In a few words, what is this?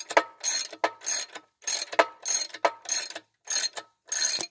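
ratchet wrench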